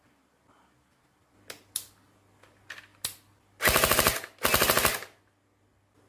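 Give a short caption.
Electric gel blaster firing two short full-auto bursts.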